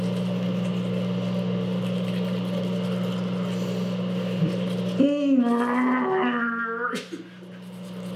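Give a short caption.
Bathroom ceiling exhaust fan running with a steady hum, with a toothbrush scrubbing faintly.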